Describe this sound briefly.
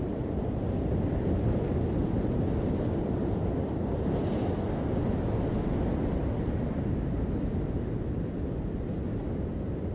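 Steady low rushing noise that slowly swells and eases, with a couple of faint ticks.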